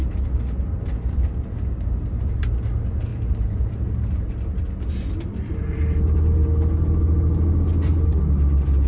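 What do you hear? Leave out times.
Steady engine and road rumble heard inside a motorhome's cab on the move, with light rattles and clicks throughout.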